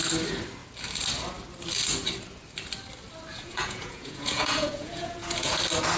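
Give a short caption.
Iceberg slime, its dried crust crackling as hands press and squeeze it.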